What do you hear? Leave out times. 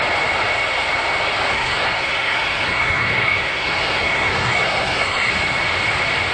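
Concorde's four Olympus 593 turbojets running at low power as the aircraft taxis: a steady jet noise with a high whine held on one pitch.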